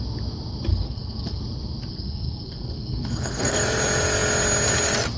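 Power drill running for about two seconds at a steady pitch, driving a terminal screw on a 30-amp twist-lock plug so its clamp grabs the ground wire, then stopping suddenly. Faint clicks of the plug being handled come before it.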